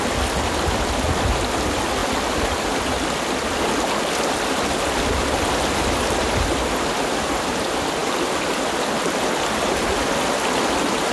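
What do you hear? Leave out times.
Small rocky stream rushing over boulders in a shallow riffle: a steady, even wash of running water.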